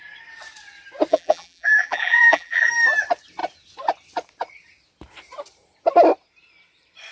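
Game chickens: a rooster crows about two seconds in, with short clucks throughout, one loud cluck about six seconds in, and another crow starting near the end.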